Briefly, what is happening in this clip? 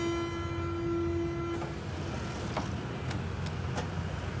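A U-Bahn train's door-closing warning.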